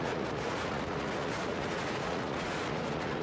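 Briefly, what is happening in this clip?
Il-14T's Shvetsov ASh-82T radial piston engine running steadily on the ground.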